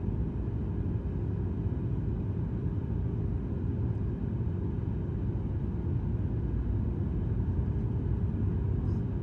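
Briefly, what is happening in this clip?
Steady cabin noise of a Boeing 737-800 in flight, heard from a window seat beside the wing: rushing airflow and the hum of its CFM56-7B turbofan engines, with a faint steady tone running through it.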